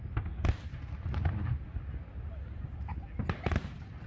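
Aerial firework shells bursting. The loudest bang comes under a second in and a quick run of bangs follows near the end, over a steady low rumble.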